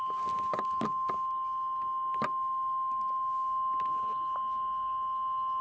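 NOAA Weather Radio 1050 Hz warning alarm tone: one loud, steady, unbroken beep, the signal that a warning, here a tornado warning, is being broadcast. A few sharp clicks of static crackle over it in the first couple of seconds.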